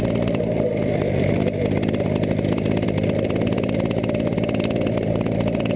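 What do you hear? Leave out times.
Racing kart's small engine running continuously, heard close up from the kart itself.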